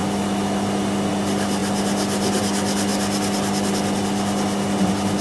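Graphite pencil shading on paper: quick, even back-and-forth scratching strokes begin about one and a half seconds in, over a steady low hum.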